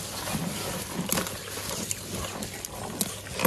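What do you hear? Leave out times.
Calves munching radish leaves from a bowl, a dense run of crisp crunches and snaps of leaves being bitten and torn.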